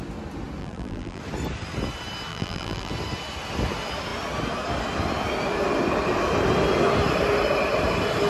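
Alstom Citadis 305 tram accelerating past close by, its traction motors giving a whine that rises slowly in pitch over the rumble of the wheels on the rails. The sound grows louder through the second half.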